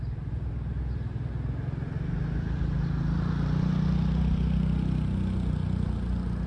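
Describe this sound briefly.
A road vehicle passing by.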